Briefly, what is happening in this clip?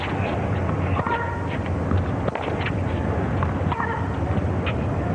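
A long tennis rally.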